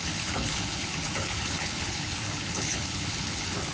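Potatoes frying in oil in a skillet: a steady, even sizzle, with a couple of light clicks of a metal spatula against the pan.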